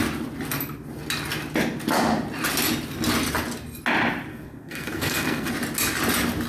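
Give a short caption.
Scattered sharp knocks and clinks of a brass pipe fitting and hand tools being handled on a water heater's inlet, with rustling between.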